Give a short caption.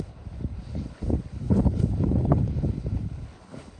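Wind buffeting the microphone.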